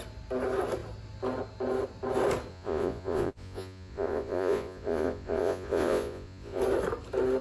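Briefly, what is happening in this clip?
Small electric drive motor and gearbox of a toy RC Range Rover Sport whirring at one steady pitch in repeated short bursts as the throttle is pulsed, with scraping noises from the tyres crawling over plastic blocks and sand in between.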